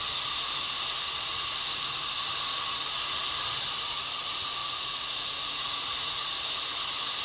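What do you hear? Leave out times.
Fire extinguisher discharging.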